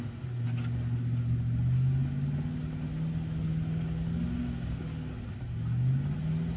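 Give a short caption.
Off-road 4x4's engine revving up and dropping back again and again.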